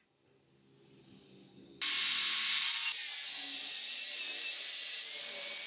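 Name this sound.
grinder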